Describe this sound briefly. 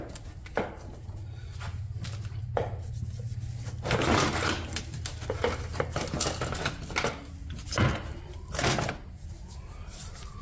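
Metal knocks and clinks as a Club Car golf cart electric motor is taken apart on a steel workbench, its housing, end cap and armature being knocked and pulled free. The blows come irregularly.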